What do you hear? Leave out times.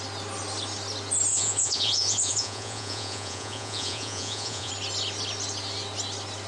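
Several woodland birds chirping and singing in a continuous chorus of short high notes.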